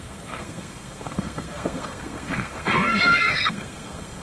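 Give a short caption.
Wild mustang stallions challenging each other at water.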